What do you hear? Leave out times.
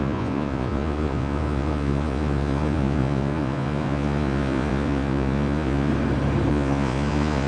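Car engine running with tyre and road noise while driving.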